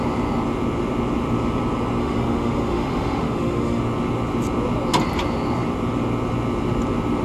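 Air conditioning unit running with a steady low hum and fan noise. A light click about four and a half seconds in.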